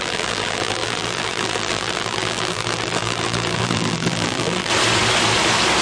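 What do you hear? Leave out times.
Catfish stir-fry sizzling steadily in a large steel wok over a gas burner.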